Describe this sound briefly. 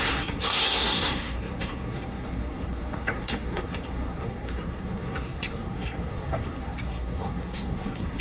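A person eating kimchi udon and pork cutlet close to the microphone: soft wet chewing with many small mouth clicks.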